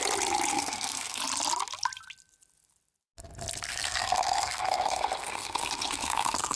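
Water poured into a glass in two separate recordings with about a second of silence between them: cold water first, its pitch rising as the glass fills just before it stops, then hot water, which has more bubbles in it.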